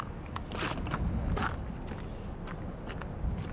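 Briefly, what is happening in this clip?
Footsteps on a gravelly, muddy creek bank: a string of irregular crunches and clicks.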